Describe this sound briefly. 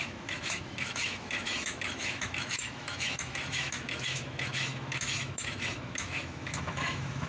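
Hand file scraping along the edge of a rusted steel dao blade in quick repeated strokes, sharpening a blunt cutter knife.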